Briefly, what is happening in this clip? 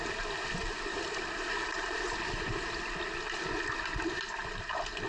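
Underwater pool sound heard from below the surface: a steady hiss and faint hum of water, with gurgling bubbles from the divers and many scattered sharp clicks and knocks from the underwater hockey play.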